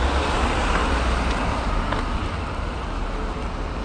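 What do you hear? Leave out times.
Road traffic noise.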